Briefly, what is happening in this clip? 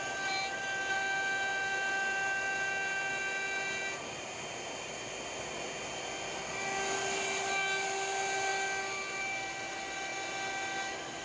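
CNC router machining grooves in a wood board: a steady high whine from the router spindle with cutting and dust-collection noise underneath.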